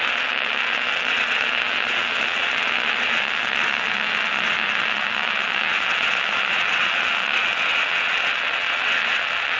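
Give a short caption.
Steady outdoor hiss on the nest camera's microphone.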